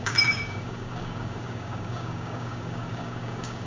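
A single sharp metallic clink with a brief, bright high ring a moment in, from brass anniversary-clock parts striking as the movement is lifted off its base.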